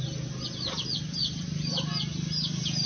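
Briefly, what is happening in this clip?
Small birds chirping rapidly in short high notes over a steady low hum.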